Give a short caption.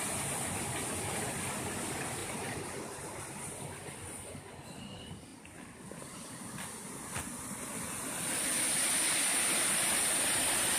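Waterfall swollen with snow melt at full flow, a loud steady rush of falling water.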